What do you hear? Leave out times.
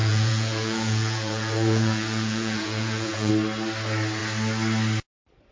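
Mirka Leros long-reach electric drywall sander running while it sands a drywall wall.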